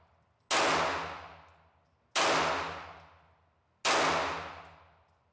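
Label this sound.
pistol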